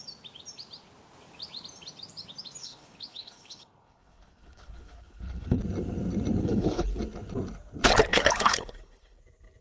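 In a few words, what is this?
songbird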